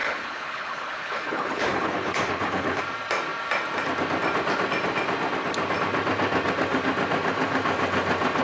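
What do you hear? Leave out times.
Metal lathe running under cut, a steady gear whine over a fast rattling clatter as the tool bores a part spinning in the chuck.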